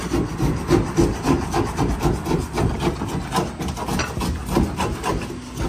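Handsaw cutting wood with steady back-and-forth strokes, about three to four a second.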